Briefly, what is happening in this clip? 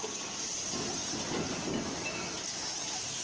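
Machinery of an automatic pressure cooker production line running.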